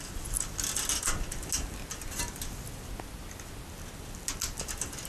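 Hand wire strippers snipping through thin ballast lead wires: a few light, sharp clicks, two about a second in and a quick pair near the end.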